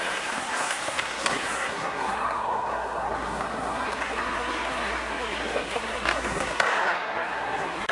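Hockey goalie's skate blades scraping and carving the ice as he moves in the crease, a steady hiss with a couple of sharp knocks.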